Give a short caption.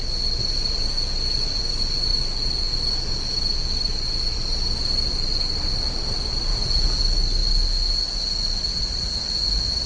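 A chorus of crickets singing, one steady high-pitched trill that never stops, over a low rumble.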